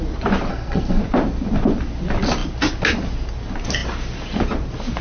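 Chewing a sticky pineapple fruit gummy candy: irregular soft mouth clicks and smacks, with one sharper click about three seconds in.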